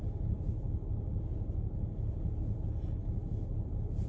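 Car idling, a steady low rumble heard from inside the cabin.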